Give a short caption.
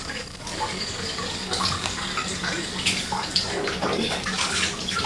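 Water splashing and trickling, with a faint steady low hum underneath.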